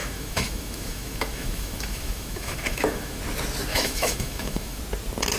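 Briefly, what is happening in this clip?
Scissors snipping cardstock in a few short, separate cuts with quiet pauses between them: notching small glue tabs into the edges of a box lid.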